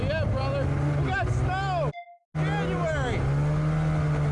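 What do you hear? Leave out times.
Turbocharged Polaris Boost snowmobile's two-stroke engine, heard across several cut-together riding clips, revving up and down in pitch.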